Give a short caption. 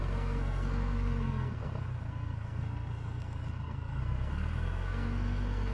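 Case 580 Super K backhoe loader's diesel engine running under load as its front bucket pushes into brush. The engine note dips and rises again several times.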